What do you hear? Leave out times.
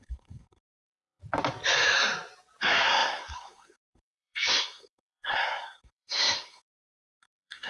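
A person's breath hitching: about eight short, sharp gasping breaths.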